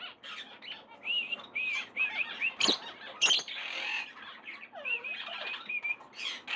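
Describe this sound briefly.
Many pet parrots in an aviary calling at once.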